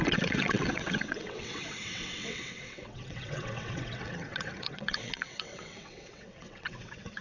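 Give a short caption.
Scuba regulator exhaust underwater.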